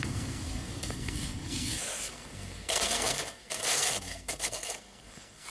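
Rustling and scraping as a self-heating cooking bag is handled, in two short, loud bursts about two and a half and three and a half seconds in.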